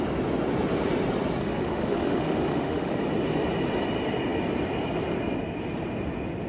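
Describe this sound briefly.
New York City subway train on the Lexington Avenue line running along the platform.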